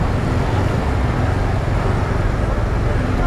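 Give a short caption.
Jammed motorcycle and scooter traffic: a steady engine and road rumble as the bikes idle and creep forward.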